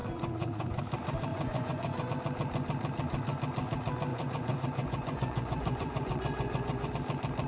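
JUKI HZL-EX7 home sewing machine stitching along a fabric edge at a steady speed: a rapid, even needle rhythm over a low motor hum, starting up abruptly.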